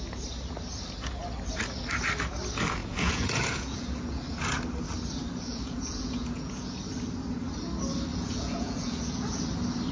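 Cat crunching dry kibble from a plastic food tub: a run of sharp crunching clicks between about one and four and a half seconds in, the loudest about three seconds in, then fainter chewing.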